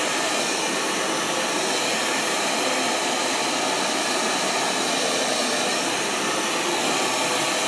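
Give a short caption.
Handheld hair dryer running steadily as hair is blow-dried: a continuous, even rush of air with a faint steady whine from its fan, unbroken throughout.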